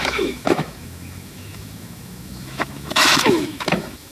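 Two softball drop-ball pitches: each starts with a short rush of noise from the pitcher's delivery and ends about half a second later in a sharp pop as the ball smacks into the catcher's mitt. The first pop is the loudest.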